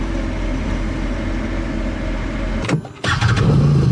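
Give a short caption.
Can-Am ATV engine running, with a steady low hum.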